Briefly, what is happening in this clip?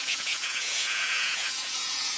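Compressed-air blow gun on an air-compressor hose, blasting air into a shotgun's action and trigger group: a loud, continuous hiss that wavers as the air flow shifts. It blows out excess oil and dirt.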